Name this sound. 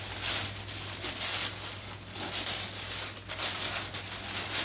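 plastic wrapping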